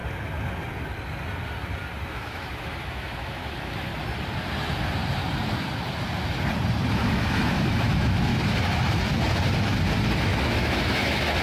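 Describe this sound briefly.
Jet airliner engines: an easyJet Airbus A320's engines on departure, a loud rumble with a whine falling in pitch.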